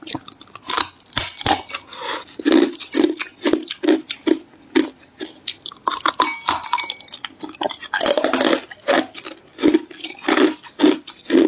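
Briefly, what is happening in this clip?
A person biting and chewing hard ice close to the microphone.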